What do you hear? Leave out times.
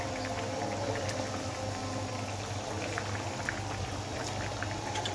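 Thick flour-thickened fish curry bubbling at a steady boil in an open pot.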